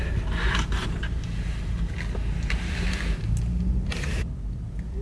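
Soft rustles and small clicks from a paper fry carton being handled, over a low steady hum inside a car, with one stronger rustle a little after four seconds in.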